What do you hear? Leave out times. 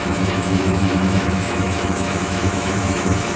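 Ultrasonic cleaning tank and its liquid-circulation pump running, a steady mechanical hum mixed with water churning.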